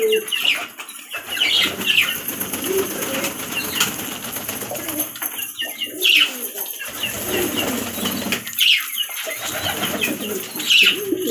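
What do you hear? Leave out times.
Domestic pigeons cooing and flapping their wings.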